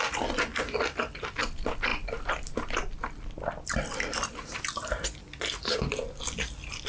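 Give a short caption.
A person chewing a mouthful of food close to the microphone.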